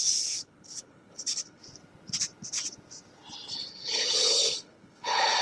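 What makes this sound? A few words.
marker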